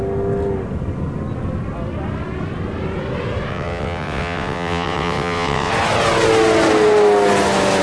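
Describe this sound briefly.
Electric-powered Legend Hobby 86-inch A-1 Skyraider RC warbird passing low and fast.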